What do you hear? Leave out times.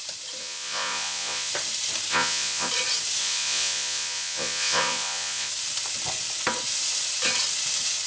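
Diced vegetables sizzling in oil in a large non-stick sauté pan as they sweat, stirred with a spatula that scrapes and taps against the pan. The sizzle is steady, with frequent short scrapes and a few louder knocks of the spatula on the pan.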